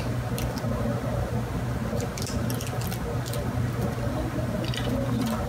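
Scissors snipping open a small foil blind bag and the wrapper crinkling: a scattering of faint, short clicks and crinkles, bunched near the start and again in the middle, over a steady low hum.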